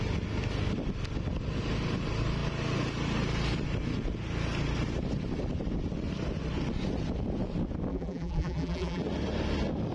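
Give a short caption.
Wind buffeting the microphone over the steady low rumble of a running engine.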